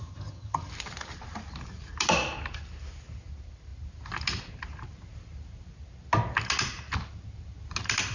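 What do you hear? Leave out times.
Click-type torque wrench on a 22 mm variator pulley nut being tightened to 69 foot-pounds.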